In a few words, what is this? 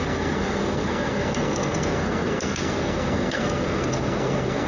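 metal tool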